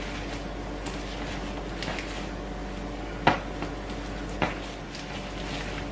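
Hands kneading bread dough on a wooden tabletop: soft brushing strokes and a few light knocks as hand and dough hit the board, the sharpest a little past halfway through. A steady low hum runs underneath.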